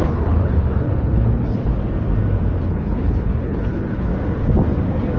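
Steady low rumble of city street traffic on a wide road, with a brief louder sound about four and a half seconds in.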